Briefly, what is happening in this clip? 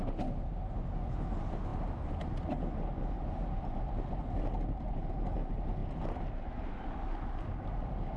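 Steady rushing and rumbling noise of riding a bicycle: wind on the microphone of the bike-mounted camera and tyres rolling on a paved path.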